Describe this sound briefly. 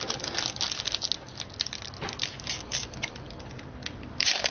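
Crackling, crinkling foil wrapper of a trading card pack being twisted and torn open by hand.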